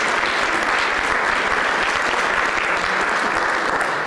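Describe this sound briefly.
Audience applauding steadily.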